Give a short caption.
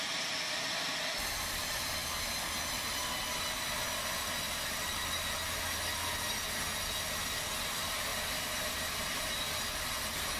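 Large sawmill band saw cutting lengthwise through a log: a steady hiss of the blade running through the wood, with a low motor hum under it for most of the time.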